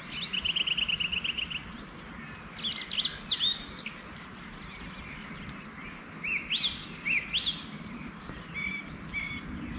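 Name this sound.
bird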